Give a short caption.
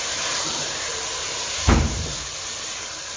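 Tandoori-marinated chicken pieces sizzling in oil in a nonstick pot, its cooking liquid cooked off, as a silicone spatula stirs them.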